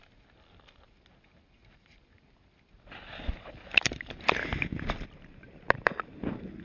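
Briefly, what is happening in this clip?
Creek water splashing and sloshing around a GoPro Hero2 in its waterproof housing as it is moved at the surface and dipped under.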